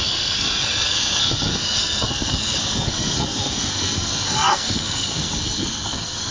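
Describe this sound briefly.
Electric cart driving along a paved path: steady tyre rumble and wind buffeting the microphone, with a faint high whine from the electric drive.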